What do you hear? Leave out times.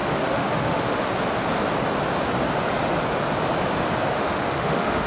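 Fast-flowing river white water rushing steadily, an even, unbroken noise.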